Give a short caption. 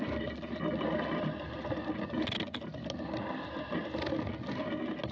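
Mountain bike ridden slowly over rough, wet grass: a steady rattling rumble from the bike and camera mount, with scattered sharp knocks and clicks.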